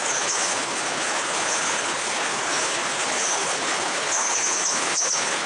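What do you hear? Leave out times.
Outdoor mountain-forest ambience.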